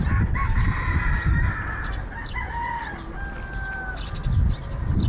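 A rooster crowing: one long, drawn-out crow that starts just after the beginning and ends about three and a half seconds in, over a low background rumble.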